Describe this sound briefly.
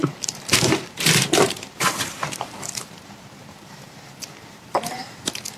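Clear plastic sheeting crinkling and crackling in short bursts under a toddler's hands and legs.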